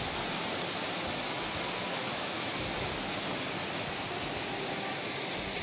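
Small waterfall cascading over rocks into a stream: a steady rush of water.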